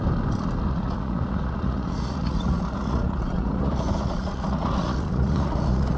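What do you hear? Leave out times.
Boat's outboard motor running steadily at low trolling speed, with wind buffeting the microphone.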